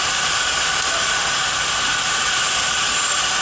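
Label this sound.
steam locomotive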